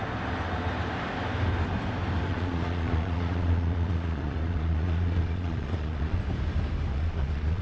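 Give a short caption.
Three ST40s diesel locomotives working in multiple pass close by, hauling a train of empty broad-gauge coal wagons: a deep engine drone with the clatter and rumble of the wagons.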